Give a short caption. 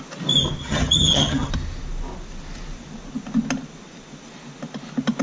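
Light clicks and knocks of metal outboard powerhead parts being handled during piston installation.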